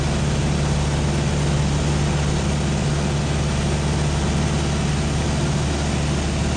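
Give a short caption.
Cessna 172SP's four-cylinder Lycoming IO-360 engine and propeller droning steadily in flight, heard from inside the cabin. The pitch and level hold even throughout.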